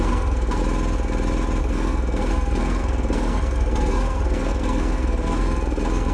Sound effects > Other mechanisms, engines, machines
Xe Lu Nhỏ - Small Construction Machine
Small construction machine. Record use iPhone 7 Plus smart phone 2025.02.16 08:22